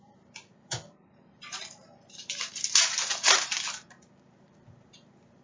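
Foil wrapper of an Optic basketball hobby card pack being torn open and crinkled. A couple of light clicks come first, then about two seconds of sharp crinkling that peaks near the middle.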